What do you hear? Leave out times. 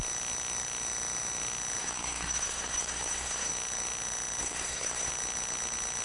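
Audio dropout on an old videotape.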